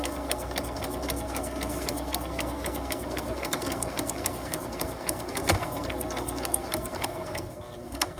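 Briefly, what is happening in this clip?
Electric sewing machine stitching steadily through paper, its motor humming under rapid needle clicks.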